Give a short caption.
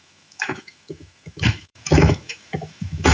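Irregular clicks of a computer keyboard and mouse during typing.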